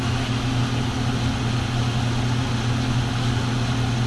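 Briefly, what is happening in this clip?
Steady low machine hum with two constant low tones, unchanging, with no knocks or tool strikes standing out.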